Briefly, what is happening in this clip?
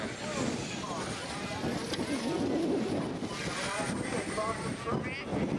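Electric 1/10-scale RC stock cars racing on an oval, with a high motor whine that rises and falls as the cars lap, over the chatter of a crowd.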